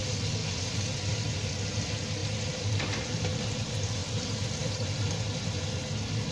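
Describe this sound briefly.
Chicken pieces deep-frying in a pan of hot oil: a steady, dense sizzle with a steady low hum beneath it.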